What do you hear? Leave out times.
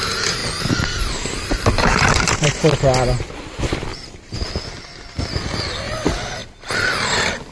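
Electric motor and drivetrain of a radio-controlled crawler on snow tracks, whining in short bursts with pauses between them as it drives through snow.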